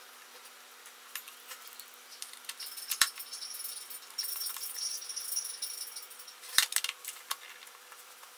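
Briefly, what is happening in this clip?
Scattered light clicks and metallic clinks of small cordless-drill parts being handled: a screwdriver, small gears and the motor tapped and set down on a wooden bench.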